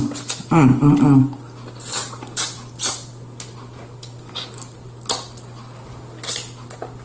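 Close-up mouth sounds of a person eating crab: scattered sharp wet smacks and clicks of lips and fingers as she chews and licks crab meat off her fingers, over a steady low hum.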